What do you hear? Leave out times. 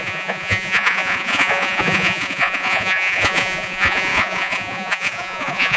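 Several people talking and calling out over a steady rushing of floodwater, with scattered knocks.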